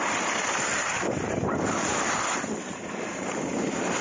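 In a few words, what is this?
skis on snow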